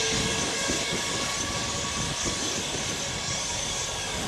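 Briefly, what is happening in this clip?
Boeing 737 MAX 8's CFM LEAP-1B turbofans running as the airliner moves along the runway: a steady jet whine over a low rumble.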